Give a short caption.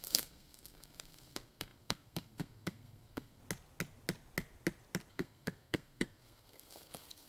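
Tarp stakes being hammered into the ground.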